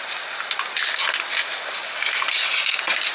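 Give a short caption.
Plastic MRE snack pouch crinkling in the hands and being torn open, in irregular bursts of crackly rustling.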